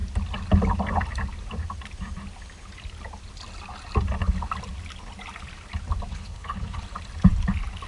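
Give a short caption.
Choppy water sloshing and slapping against a moving kayak's hull in irregular splashes, over a gusty rumble of wind on the microphone.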